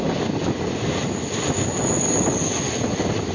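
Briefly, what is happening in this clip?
Steady rumble and wheel-on-rail noise of an Indian Railways passenger coach in motion, heard from its open doorway with rushing air.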